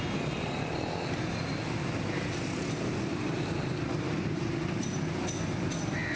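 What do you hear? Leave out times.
Steady street noise: a loud, even hum of traffic, with voices in the background and a few clicks.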